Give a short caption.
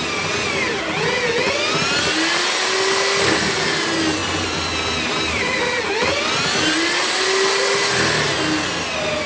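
Electric drill running continuously in a homemade mortising jig, its bit repeatedly plunged into and lifted out of the wood.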